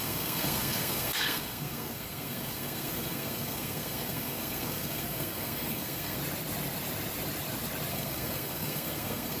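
Steady low machine hum, with a single sharp, brief noise about a second in.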